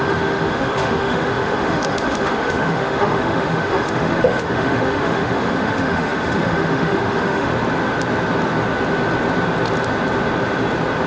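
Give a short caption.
Steady drone of kitchen ventilation or air conditioning, with a constant high tone running through it. Now and then there are faint snaps as artichoke leaves are pulled off by hand.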